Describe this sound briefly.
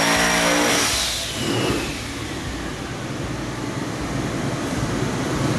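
Twin-turbo LS V8 making a full-throttle dyno pull.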